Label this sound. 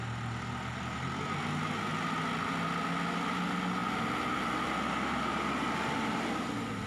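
dump truck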